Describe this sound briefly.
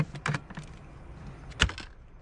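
Cans knocking and clinking together as a can of beer is fished out of a fridge: a few light clinks.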